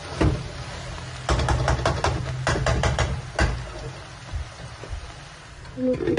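Metal ladle stirring cooked cabbage in a metal pan over a faint sizzle, with a quick run of clinks and scrapes against the pan from about one and a half seconds in. Near the end a glass lid is set down on the pan with a knock.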